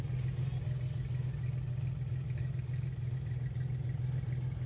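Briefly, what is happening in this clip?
Air-cooled flat-six of a Gunther Werks Porsche 993 Speedster running at idle with a steady low hum.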